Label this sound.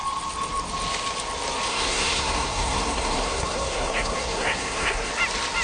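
bird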